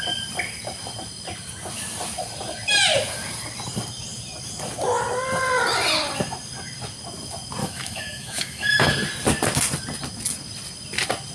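Fermented grass silage rustling as handfuls are scooped from a plastic drum into a plastic tub. About eight and a half to nine and a half seconds in come a few sharp knocks as the plastic drum is stood upright.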